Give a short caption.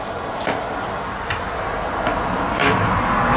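Plastic K'nex pieces clicking as they are slid and snapped onto a rod.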